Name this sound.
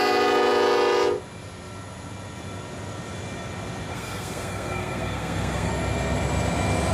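train horn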